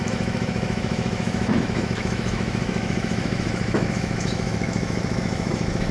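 An engine running steadily, a low, evenly pulsing hum, with two light knocks about one and a half and three and a half seconds in.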